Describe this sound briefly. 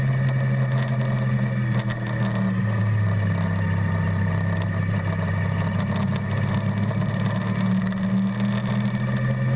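Motorcycle engine running hard at track speed with a passenger aboard.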